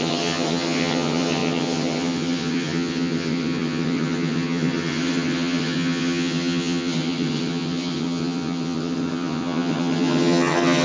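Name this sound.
go-kart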